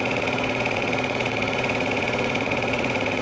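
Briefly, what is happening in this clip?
Film projector running: a steady mechanical whirr and clatter from its motor and film-advance mechanism, with a few brief clicks.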